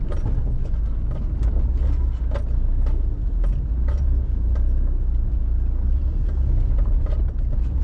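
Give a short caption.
A 4WD's engine running low and steady as the vehicle crawls slowly over rocks, with frequent short sharp knocks and clicks over the rumble.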